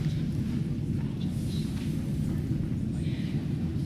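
Steady low rumble of a crowded school gymnasium, with faint murmuring voices.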